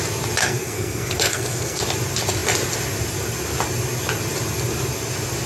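Laces of a tan leather work boot being pulled through its metal eyelets: light rustling with a handful of short sharp clicks, over a steady low hum.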